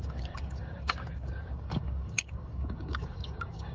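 Sea snail shells clicking and scraping against each other and the pebbles as they are picked by hand out of a shallow tide pool: a handful of scattered sharp clicks over a low steady rumble.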